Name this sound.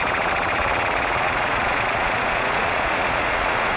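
DJ set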